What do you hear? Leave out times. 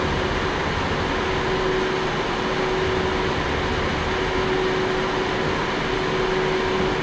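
Steady rushing noise with a faint steady hum under it, the sound of a room fan or white-noise machine running.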